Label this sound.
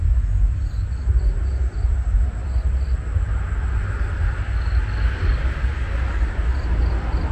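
chirping animal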